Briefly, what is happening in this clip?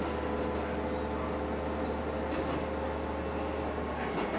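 Diesel railcar running along the line, heard from beside the driver's cab: a steady low engine drone under the running noise.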